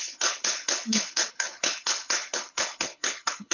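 Hand clapping in applause, a steady run of sharp claps at about five a second.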